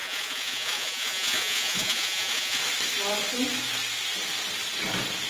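Sliced sausage rounds sizzling in hot ghee in a non-stick frying pan: a steady frying hiss.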